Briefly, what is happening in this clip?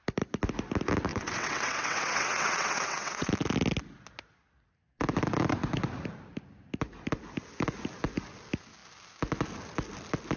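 FTS Sienna 197-shot firework cake firing.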